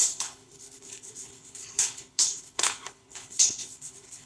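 Handling noise from the camera being moved and held: five or six short scraping rubs and knocks against the microphone, over a faint steady hum.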